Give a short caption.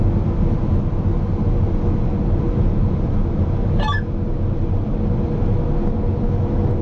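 Combine harvester running steadily while shelling corn.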